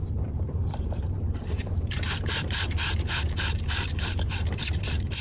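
Hand-held trigger spray bottle misting water onto broccoli in a bowl to wash it. The sprays start about one and a half seconds in and repeat rapidly, about three a second.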